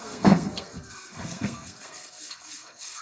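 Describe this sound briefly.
Background voices, children's among them.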